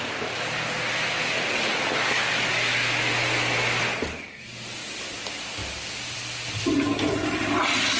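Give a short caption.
Toilet flushing.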